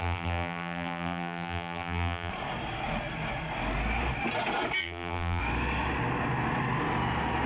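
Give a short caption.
Crawler bulldozer's diesel engine working under load as the blade shoves a large uprooted tree up a dirt slope: a steady low drone, with occasional high squeals.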